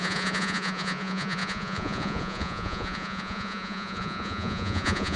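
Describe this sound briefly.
Quadcopter's electric motors and propellers humming up close, the pitch stepping up and down as the throttle changes, with a rush of air noise.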